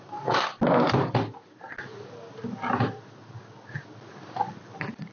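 Plastic laptop bottom cover being pressed and clipped into place: a quick cluster of clicks and knocks about a second in, a single knock around three seconds in, and a fainter one near the end.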